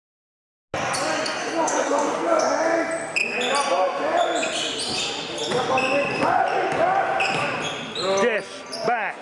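Basketball game sounds in a gymnasium: the ball bouncing on the hardwood court under a dense, echoing din of players' and spectators' voices, with a few short squeals near the end. The sound cuts out completely for about a second near the start.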